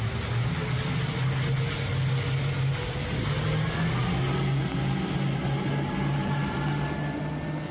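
Twin Mercury outboard motors running hard under way, with a steady low drone and a thin whine that climbs slowly in pitch as the boat gathers speed. The rush of the churning wake runs underneath.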